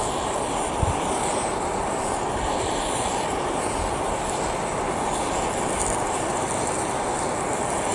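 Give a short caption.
Handheld gas torch burning with a steady hiss while its flame plays on a coffee maker that is on fire.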